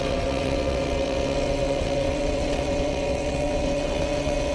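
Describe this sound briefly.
A Solex racing moped's small two-stroke engine running hard at steady high revs, heard from on board over a low wind rush.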